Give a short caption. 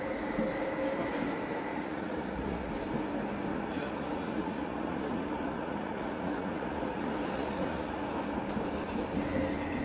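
Tram running along street track, heard from inside the cab.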